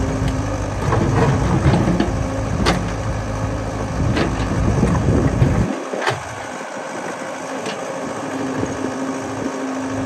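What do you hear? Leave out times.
Yanmar ViO70 mini excavator's diesel engine running steadily under load as it digs wet mud.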